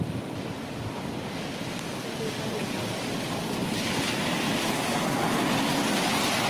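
Steady heavy rain and flowing storm runoff, with a car driving through the flooded road: its tyres hiss through the water, swelling louder past the middle and easing near the end.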